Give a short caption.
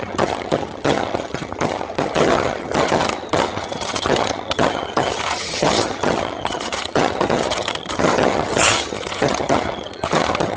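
Many fireworks exploding close overhead: a dense, irregular stream of sharp bangs and crackles with no pause, and several faint falling whistles among them.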